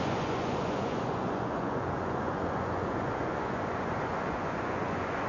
Puerto Lopez, Équateur - Oceano Pacifico